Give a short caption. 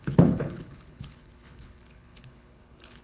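Foam brush spreading a thick coat of wood glue over a wooden board: faint soft brushing and light ticks.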